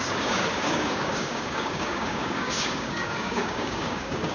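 Steady loud din of recycling-depot machinery, with a few sharp clacks, the loudest about two and three-quarter seconds in.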